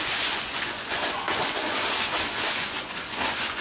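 Fabric gear bag rustling and scraping as hands open it and rummage at its top, with a few small sharp clicks of handling.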